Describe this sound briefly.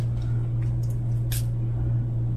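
Glossy football trading cards being slid and peeled off a stack one at a time, the cards sticking together, giving short papery scrapes.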